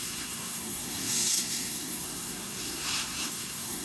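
Gravity-feed airbrush hissing as it sprays, with four short, stronger bursts of air as the trigger is worked, over a steady low hum.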